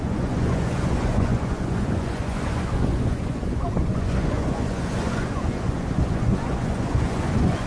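Waves breaking on the shore under strong wind, with wind buffeting the microphone: a steady, dense rush of noise with a heavy low rumble.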